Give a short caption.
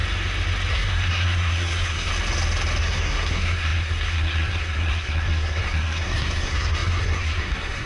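Go-kart engine running as the kart is driven around the track, its sound swelling and easing with the throttle.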